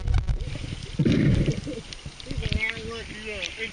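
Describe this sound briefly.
Muffled water noise picked up by a submerged camera during snorkeling: low rumbling with many knocks and crackles as the water is stirred by swimming.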